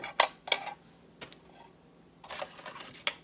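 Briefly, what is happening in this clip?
Plastic cookie cutters being set down and shuffled on a wooden tabletop: scattered light clicks and clatters in several short clusters, with brief pauses between them.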